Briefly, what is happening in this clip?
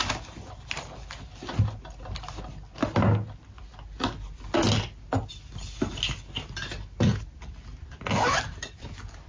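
Small items being handled and packed into a black fabric handbag: rustling of fabric and packaging with scattered clicks and taps, and a few louder knocks as things go in.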